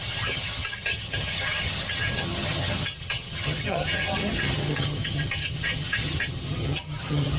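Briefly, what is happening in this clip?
Noodles sizzling in a hot wok as they are stir-fried, with the steel spatula scraping and clanking against the pan.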